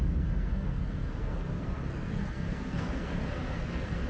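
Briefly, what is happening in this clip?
City street ambience: a steady low rumble of road traffic, with indistinct voices of passers-by.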